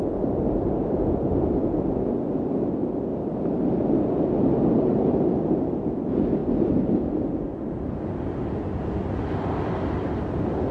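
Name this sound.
ocean water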